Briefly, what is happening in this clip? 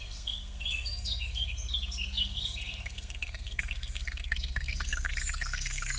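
Forest soundscape of many birds chirping over a low, steady drone of held tones.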